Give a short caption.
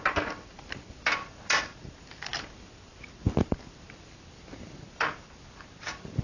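Handling noises as a tyre plug kit is unzipped from its vinyl pouch and unpacked onto a diamond-plate metal tabletop: a zip, rustling of paper and plastic, and scattered clicks and clacks of tools being set down.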